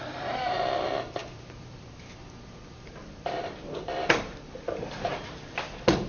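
A brief ringing sound, about a second long, at the start. It is followed by scattered knocks and clatters, the loudest a sharp knock a little past four seconds in.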